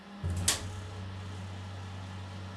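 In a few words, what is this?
hydraulic elevator pump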